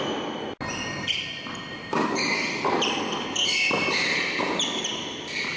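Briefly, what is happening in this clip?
Tennis rally in a large indoor hall: racquet strikes and ball bounces on the court, heard with the hall's echo, over a person's voice.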